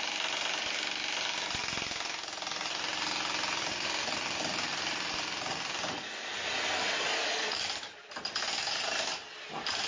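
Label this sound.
demolition hammer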